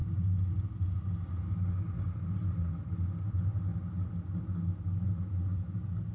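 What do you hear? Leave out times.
Engine of a ridable miniature-railway locomotive running steadily under way, heard close up from on top of its hood.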